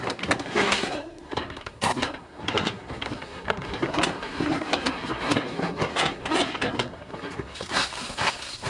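Canvas tote bag rustling as it is set down and opened, with repeated knocks from the heavy stainless steel Snow Peak fire stand inside it and dry leaf litter crunching underfoot.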